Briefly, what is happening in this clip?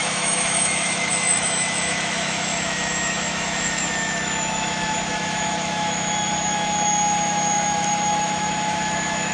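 High-speed Tesla turbine spinning a three-phase generator: a high-pitched whine over a steady rushing hiss.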